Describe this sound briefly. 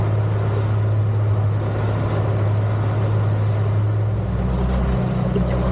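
Twin 250 hp outboard motors running steadily as the boat trolls, a low hum over a rush of wind and wake water.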